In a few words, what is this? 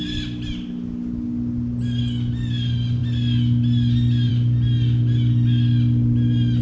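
crow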